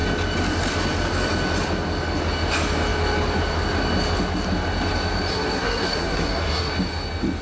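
Norfolk Southern diesel-electric locomotive passing close by at low speed, its engine running with a loud, steady low rumble. A thin, steady high-pitched squeal from the wheels on the rail runs over it, with an occasional knock.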